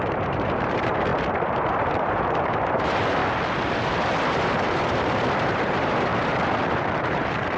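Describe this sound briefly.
Airflow rushing over the camera microphone while descending under an open parachute canopy.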